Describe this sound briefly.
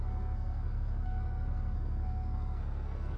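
2002 Ford F-650 box truck's diesel engine idling steadily.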